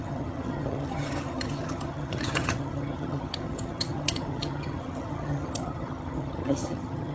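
Light, irregular clicks and taps from small objects being handled, some coming in quick clusters, over a faint steady low hum.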